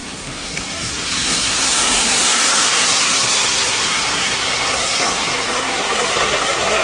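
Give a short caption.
A fire engine's diesel engine idling as a steady low hum, under the wet hiss of slush and falling snow on the street.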